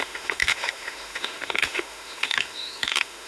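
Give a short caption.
Spotted hyaena crunching buffalo bones at close range: irregular sharp cracks and crunches from its jaws, some single and some in quick clusters. A faint steady insect drone runs behind.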